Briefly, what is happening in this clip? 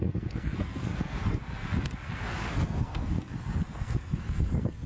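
Cars passing on a nearby road.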